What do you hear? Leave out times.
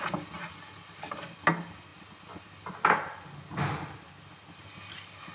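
Wooden spoon stirring and scraping a sizzling spice masala around a metal pot, with several sharper scrapes or knocks of the spoon against the pot.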